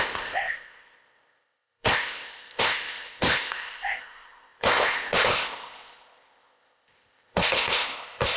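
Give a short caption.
Gunfire from a shooter working through a 3-gun stage.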